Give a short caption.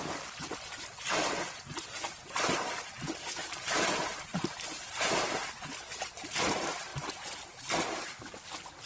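Water being bailed out of a muddy ditch with a bucket.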